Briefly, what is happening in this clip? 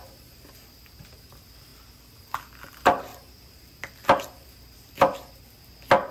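Knife chopping vegetables on a cutting board.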